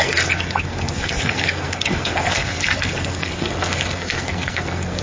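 Shallow water trickling and sloshing, with scattered small splashes and clicks, over a low steady hum.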